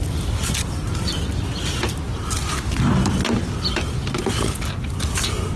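Hand-washing a wet car body: rubbing and handling knocks against the van's panels, with a sharp click about three seconds in, over a steady low rumble.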